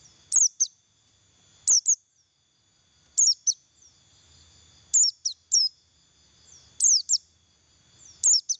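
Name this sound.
white-eye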